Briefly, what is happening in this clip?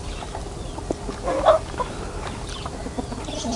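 Backyard chickens clucking and calling now and then.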